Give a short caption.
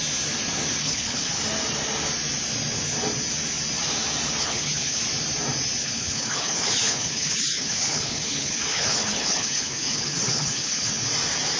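High-speed twin-spindle CNC plate drilling machine running, its spindles drilling holes in a metal plate under coolant spray: a steady high whine and hiss with a faint uneven pulsing.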